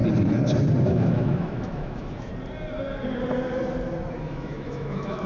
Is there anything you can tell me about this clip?
Soundscapes > Urban
#10:55 minuto de silencio por las víctimas de la DANA. #22:25 Primer gol del Valencia (Tárrega; minuto 8 de partido) #28:20 Primer "gol" del Betis (En propia de Hugo Duro; minuto 14 de partido) First part of the match played by Valencia C.F. in Mestalla Stadium. It was a post Dana match, against Betis. Valencia won 4 to 2. You can hear the minute of silence. Recorded using the Sony PCM M10 internal mics in Low Gain setting. With gain between 2 and 3. I still had to tweak the hottest parts with Izotope RX 11. ····················································· Primera parte del partido del Valencia C.F. en el Mestalla. Partido post DANA, contra el Betis. Ganó el Valencia 4 a 2. Se escucha el minuto de silencio. Grabado con los micros internos de la Sony PCM M10 en configuración LOW Gain. Con la rosca entre el 2 y 3. Aún así he tenido que de clipar algún momento con el Izotope RX 11. Exportado en Protools a 16bits para poder subirlo aquí (limita a 1GB).
soccer, valencia, ambiente, Mestalla, estadio, dana, ambient, futbol